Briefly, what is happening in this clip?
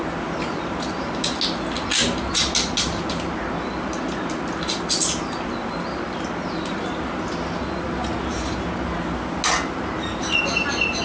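Eating by hand: scattered short, sharp smacks and clicks of chewing.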